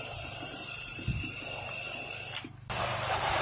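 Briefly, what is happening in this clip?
Pressure washer wand spraying house-wash solution onto vinyl siding: a steady hiss of spray over a steady low hum.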